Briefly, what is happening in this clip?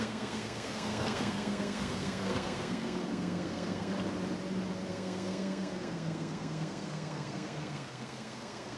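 Multiple outboard motors on center-console boats running at speed, a steady engine drone over the rush of spray and waves.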